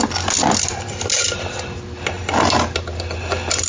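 Metal parts clinking and rattling in four short bursts as a chrome plate and its bolts are handled and fitted against a 283 Chevy small-block water pump, over a faint low steady hum.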